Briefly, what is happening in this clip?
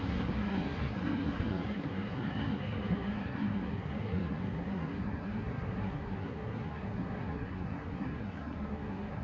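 Canadian Pacific intermodal freight train's double-stack container cars rolling across a steel girder bridge, wheels running over the rails.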